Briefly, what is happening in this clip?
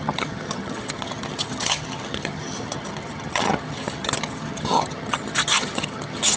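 Packing material crinkling and rustling as a shipped plant is unwrapped by hand.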